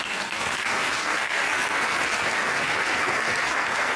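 Audience applauding, building over the first second and then holding steady.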